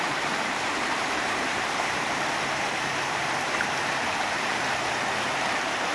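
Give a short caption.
Shallow mountain stream rushing and babbling over boulders in small rapids, a steady, even water sound.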